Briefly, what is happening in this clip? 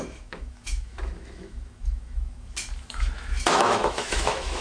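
Handling of a battery charger, its cables and a cardboard box being rummaged through: scattered clicks and knocks.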